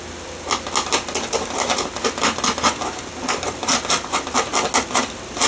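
Palette knife dabbing oil paint onto a stretched canvas: a quick, irregular run of light taps, about four a second, starting about half a second in.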